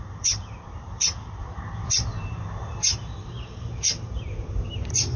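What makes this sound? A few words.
bird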